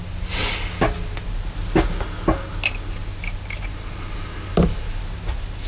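Scattered small clicks and taps of metal parts and a tube being handled on a workbench, with one sharper knock nearly four and a half seconds in.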